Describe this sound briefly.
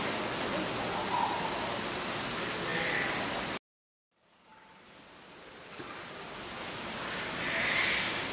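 Steady rushing hiss of falling water from an indoor waterfall.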